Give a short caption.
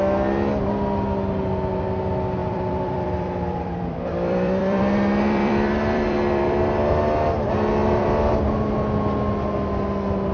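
Triumph Daytona 660 inline three-cylinder engine and exhaust heard from the saddle, giving several bursts of throttle where the note climbs, with long stretches between where the note slowly falls as the bike rolls off.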